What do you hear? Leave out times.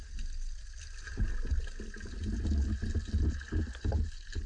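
Muffled underwater sound picked up by a camera submerged in the sea.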